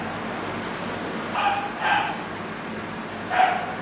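Baby macaque giving short, high-pitched squealing calls, several times, mostly in pairs about half a second apart.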